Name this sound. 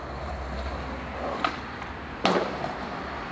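skateboard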